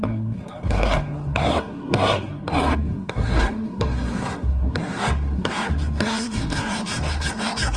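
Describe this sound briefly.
A flat hand file rasping across a small knife blade of leaf-spring steel, shaping it by hand.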